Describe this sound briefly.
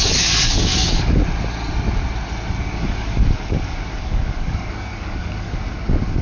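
Semi-truck pulling away: a short burst of compressed air hissing.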